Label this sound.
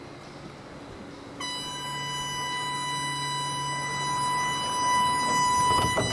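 train door alarm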